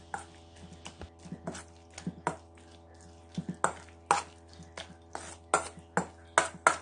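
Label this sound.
spoon and bowl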